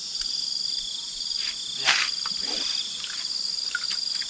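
A chorus of insects buzzing steadily at a high pitch, partly in quick pulses, with one short sharp noise about two seconds in.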